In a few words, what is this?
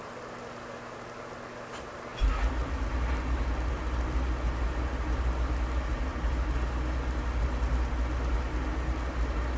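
rumble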